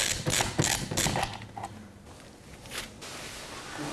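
Screwdriver turning the screw of a wall outlet cover plate: a quick run of small clicks and creaks through the first second or so, then quieter, with one more click about three seconds in.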